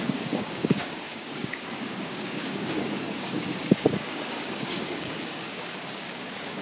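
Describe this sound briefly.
Monsoon thunderstorm: steady rain falling.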